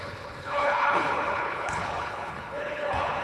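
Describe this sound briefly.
Indoor futsal game echoing in a sports hall.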